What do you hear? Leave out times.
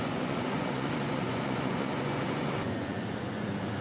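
Caterpillar 3512 V12 diesel generator engine running steadily.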